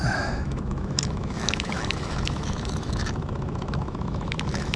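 Spinning reel being cranked to bring in a hooked small striped bass, its gears giving fine rapid ticking over a steady low rumble. There is a short rushing sound right at the start.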